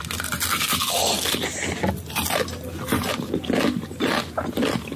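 Crisp bites and crunchy chewing of unripe green mango slices right at the microphone, a run of short irregular crunches.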